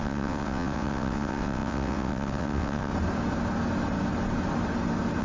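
Steady low background hum with hiss and a faint constant tone, unchanging throughout, with no distinct clicks or other events.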